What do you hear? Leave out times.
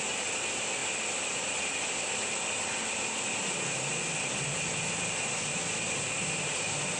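FMB Omega semi-automatic band saw cutting through solid metal bar: a steady, unbroken cutting noise with a high whine from the blade.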